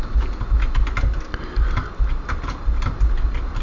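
Typing on a computer keyboard: quick, irregular key clicks with low thuds under them, as code is re-indented in a text editor.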